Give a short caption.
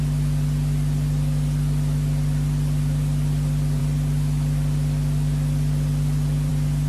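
Steady low electrical mains hum, a buzz at a few fixed low pitches over faint hiss, unchanging.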